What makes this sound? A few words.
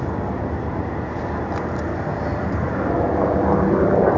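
ferry engine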